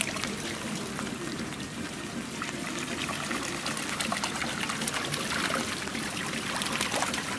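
Pool water splashing and trickling as Humboldt penguins swim and paddle at the surface: a steady wash of water with many small splashes.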